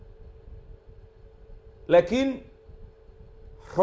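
A man talking to camera, with a pause of about two seconds at the start, then a short phrase and more speech near the end. A faint steady hum runs underneath, heard plainly in the pause.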